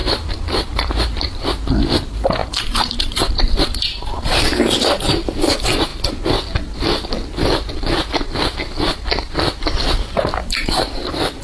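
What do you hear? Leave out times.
Close-miked crunching and chewing of raw yacon, a crisp root with lots of juice, with a few louder bites.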